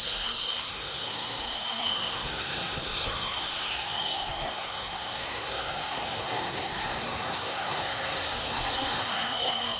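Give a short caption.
Align T-Rex 450 electric RC helicopter in flight: a steady high whine from its brushless motor and gears over the whoosh of the rotor blades. The rotor is set to a flat 8-degree pitch, so the head speed stays low.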